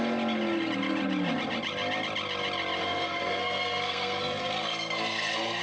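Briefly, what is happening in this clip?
Ford Mustang V8 doing a burnout: the engine revs up, eases back.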